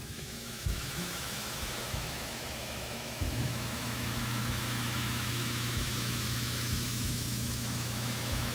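Vinegar poured onto baking soda, the mixture fizzing with a steady hiss as the carbon dioxide foam rises and overflows the cup.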